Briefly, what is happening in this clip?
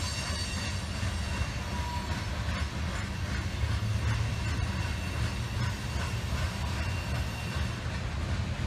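Freight train of covered grain hopper cars rolling by with a steady low rumble of wheels on rail.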